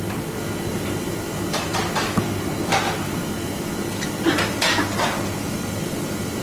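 Steady low hum of kitchen machinery, with a few short scuffs and knocks of handling, the loudest about five seconds in.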